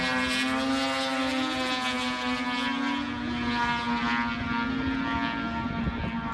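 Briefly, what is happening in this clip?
Engines of a sport bike and a small kart-style drag vehicle launching off the drag-strip start line and accelerating away.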